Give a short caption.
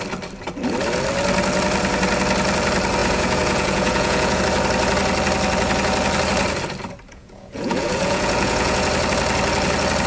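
Electric sewing machine running in long spells, stopping briefly several times and speeding back up after each stop.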